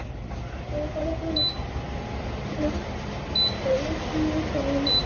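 Kanazawa tower fan's control panel beeping three times as its buttons are pressed: short high beeps about a second and a half to two seconds apart, over a steady hiss and faint background voices.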